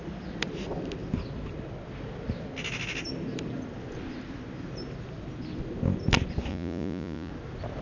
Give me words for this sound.
collab-20220426 RondaGuineueta Forest Birds Wind Humans
Urban Ambience Recording in collab with La Guineueta High School, Barcelona, April-May 2022. Using a Zoom H-1 Recorder.
Birds, Humans, Forest, Wind